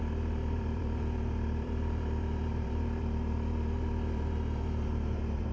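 A quad bike (ATV) engine running steadily at an even pitch, with no revving.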